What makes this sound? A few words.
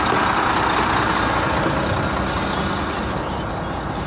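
truck engine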